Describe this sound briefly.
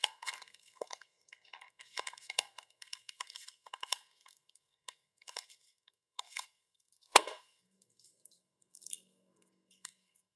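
Close-miked handling of small plastic cosmetic containers and glitter over a glass dish of slime.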